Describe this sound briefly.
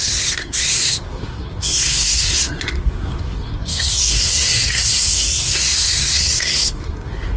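Aerosol spray-paint can spraying in long continuous hissing passes, the hiss wavering in pitch as the can moves over the wall.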